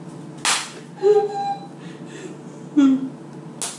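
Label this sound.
clapping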